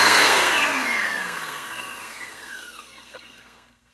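Upright vacuum cleaner running on a rubber wristband fitted as a temporary drive belt, its motor whining loudly and then winding down: about half a second in the whine begins to fall in pitch and fades away over about three seconds. A faint click near the end.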